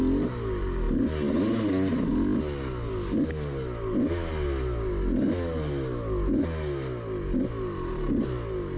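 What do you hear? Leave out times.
Dirt bike engine being ridden hard, the revs rising and falling over and over as the throttle is worked.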